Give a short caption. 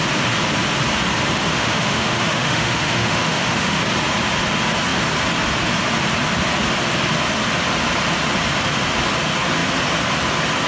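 WashTec SoftWash rollover car wash gantry running as it travels over the car, with a steady, loud rushing noise.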